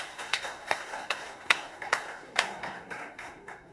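A small crowd clapping: applause made of many distinct sharp hand claps, thinning out near the end.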